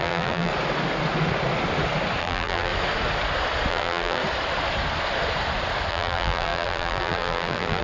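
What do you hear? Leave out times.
River water rushing steadily over rocks in a shallow rapid.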